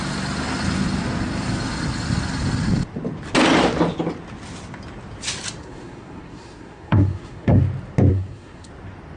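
A door: a loud bang as it shuts about three seconds in, a few lighter clatters, then three heavy knocks on it about half a second apart. Before the bang there is a steady noise with a low hum, which cuts off suddenly.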